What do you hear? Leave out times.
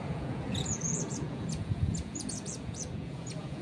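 Blue-crowned hanging parrot chattering: many short, high-pitched chirps and squeaks in loose bursts, over a low background rumble.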